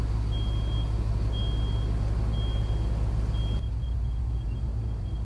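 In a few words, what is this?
car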